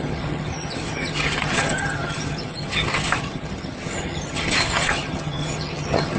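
Pages of a photobook being turned and smoothed by hand: faint, irregular paper rustles and slides, with two sharper paper flicks in the middle.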